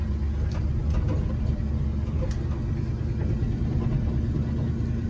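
1986 Chevrolet K20 square-body's 350 V8 running with a steady low rumble, heard from inside the cab as the truck pushes snow with the plow blade down.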